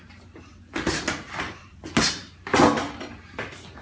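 A run of thumps and scuffling from a man and a small boy sparring: about five sudden hits and bumps in under three seconds, starting about a second in.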